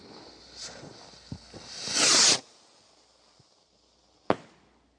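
Firework rocket's fuse hissing, then the rocket launching with a loud whoosh a little after two seconds, its hiss fading as it climbs. A single sharp crack near the end, the rocket bursting.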